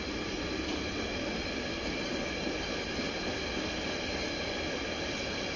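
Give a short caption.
Container flat wagons of a freight train rolling past, a steady rumble of wheels on rails with thin, steady high ringing tones over it.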